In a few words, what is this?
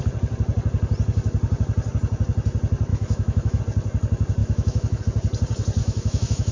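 engine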